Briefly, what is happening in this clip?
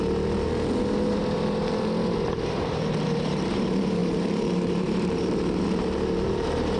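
Predator 212 non-hemi single-cylinder kart engine with an aftermarket exhaust and its governor disabled, running hard at high revs, its pitch rising and dipping again and again as the kart laps the dirt oval.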